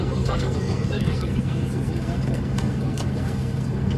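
Steady low hum inside a Boeing 737-8 airliner cabin parked before departure, under a faint murmur of passengers' voices.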